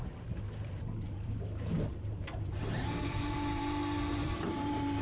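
Electric fishing reel's motor starts winding about three seconds in, a steady whine, over a low steady hum. It is cranking a heavy fish up from close to 400 m.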